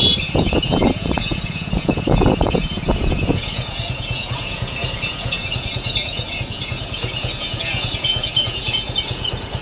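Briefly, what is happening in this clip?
Motorcycle engine running steadily with a low hum.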